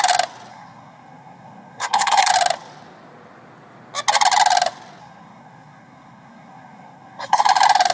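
Sandhill crane calling: four loud, rolling, rattling calls, each a little under a second long with a short note just before it and sinking in pitch at its end, coming about every two seconds.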